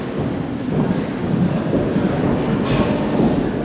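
Audience applauding in a large gymnasium, a dense, echoing clatter that grows louder about a second in.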